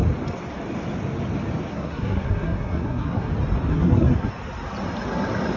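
City street noise with traffic, and wind rumbling on the phone's microphone. A louder low rumble swells and fades about three and a half seconds in.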